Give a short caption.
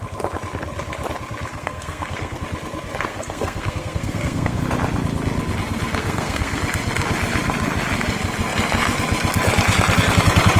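Motorcycle engines approaching along a gravel track.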